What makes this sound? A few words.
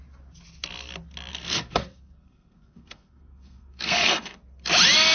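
power drill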